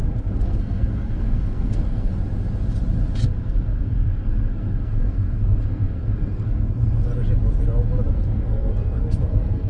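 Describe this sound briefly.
Steady low rumble of a moving car's engine and tyres, heard from inside the cabin while driving at a constant speed.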